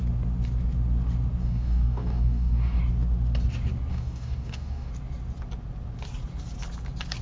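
A steady low hum that eases a little about three and a half seconds in, with faint scattered ticks and rustles of trading cards being handled.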